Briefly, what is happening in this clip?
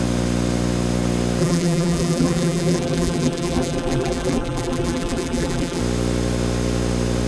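Steady low hum made of several held tones, unchanging in pitch and level throughout.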